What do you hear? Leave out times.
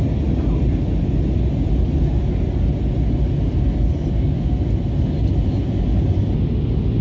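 Steady low rumble of cabin noise inside an Airbus A321 airliner on descent: the jet engines and airflow heard from a window seat.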